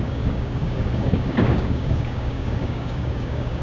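Audience applauding: a steady wash of clapping, with a few louder claps or shouts standing out about one and a half seconds in.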